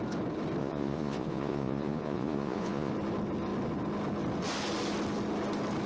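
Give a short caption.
The engine of a small oyster-dredging fishing boat running steadily as a continuous drone, heard from on deck.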